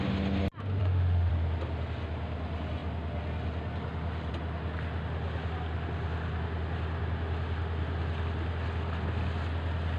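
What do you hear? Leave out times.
Off-road car's engine running steadily as it drives slowly through floodwater, with a constant wash of water noise.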